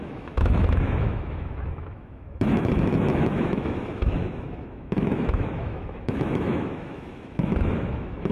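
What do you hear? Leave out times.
Aerial fireworks shells bursting in a fast, irregular string of booms and bangs, with crackling between them.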